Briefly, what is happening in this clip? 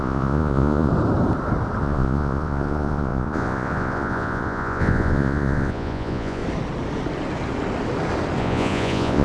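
Heavy sea surf breaking and washing continuously over volcanic shore rocks, with wind buffeting the microphone.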